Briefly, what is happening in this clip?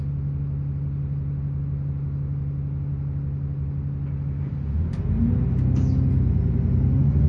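Bus engine heard from inside the saloon: idling steadily.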